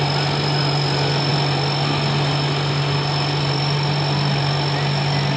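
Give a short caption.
Tracked rice combine harvester's engine and threshing machinery running steadily under load as it creeps through lodged rice. A loud, even low hum with a thin high whine above it.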